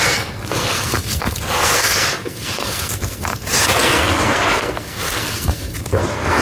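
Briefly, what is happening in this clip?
Hands squeezing, kneading and crumbling wet, gritty sand-and-cement mixture in water in a plastic tub.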